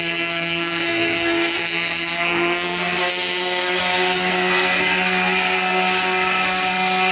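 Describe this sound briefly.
Steady motor hum from a Slingshot reverse-bungee ride's machinery, with several clear tones.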